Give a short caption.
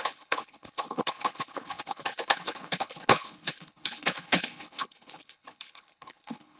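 Plastic inner door cover of a Mercedes W211 E-Class being peeled away by hand from the door: dense, irregular crackling and popping of the sheet pulling free.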